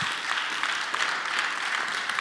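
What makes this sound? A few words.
audience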